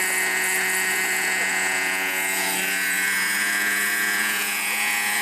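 OS MAX-46FX-H two-stroke glow engine of a scale RC helicopter running fast with the rotor blades spinning, as the helicopter lifts off into a low hover. The engine note shifts in pitch about halfway through.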